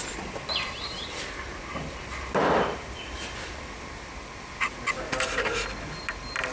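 One loud wooden knock with a short ringing tail about two seconds in, then a scatter of lighter knocks and clicks near the end.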